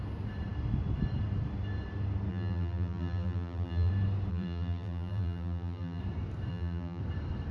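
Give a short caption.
Brightline passenger train's Siemens Charger diesel-electric locomotive running as it pulls slowly toward the listener.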